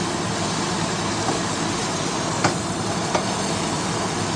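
Butternut squash and okra sizzling steadily in a stainless steel frying pan, with a few faint light clicks.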